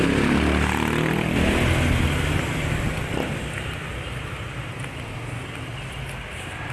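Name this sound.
vehicle engine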